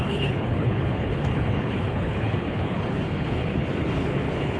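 Steady low rumble of city road traffic mixed with a diesel-electric locomotive's engine running down the track.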